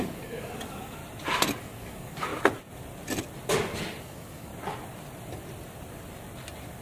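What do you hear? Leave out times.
Metal parts and hand tools being handled at a bench vise.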